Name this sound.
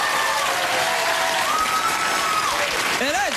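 applause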